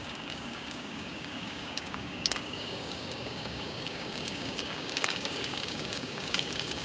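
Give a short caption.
An egg frying in oil in a small skillet on a small camp burner.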